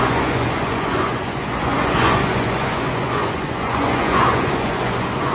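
Concept2 rowing machine's air-resistance flywheel whooshing under steady rowing, swelling with each drive stroke about once every two seconds.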